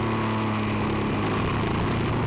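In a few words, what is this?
kart engine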